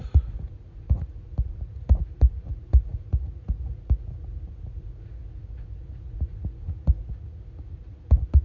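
Irregular light clicks and taps, about one or two a second, over a faint steady hum, with two louder taps close together about eight and a half seconds in.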